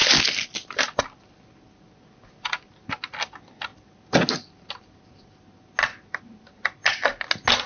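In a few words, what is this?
plastic toy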